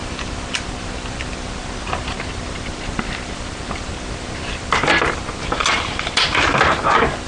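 A paper model being handled and worked by hand: a faint click about half a second in, then a run of five or six short, loud crinkling and tearing bursts starting about four and a half seconds in.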